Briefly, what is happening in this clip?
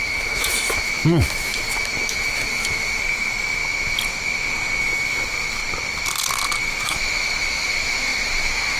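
Forest insects keep up a steady, high-pitched drone on one tone.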